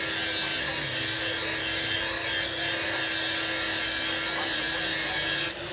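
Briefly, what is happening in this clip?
Angle grinder grinding the steel teeth of a helical gear pinion shaft.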